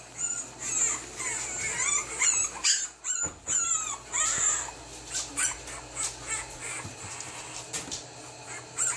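A litter of very young boxer puppies squeaking and whimpering. Many short, high squeals overlap during the first half, then thin out to a few scattered squeaks.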